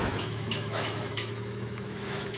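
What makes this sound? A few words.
vehicle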